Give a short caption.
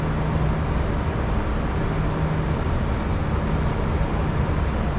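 Steady hum inside an MRT train car standing at a platform with its doors open, with a low tone pulsing slowly on and off.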